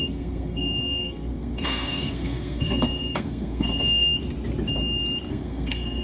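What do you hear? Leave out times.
Inside a KTX-Sancheon high-speed train stopping at a station platform.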